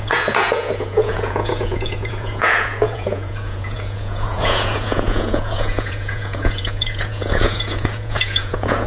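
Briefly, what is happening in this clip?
Scissors snipping through a frozen plastic water bottle and the plastic crackling as it is peeled off a block of slushy ice, with ice clinking and dripping against a glass bowl.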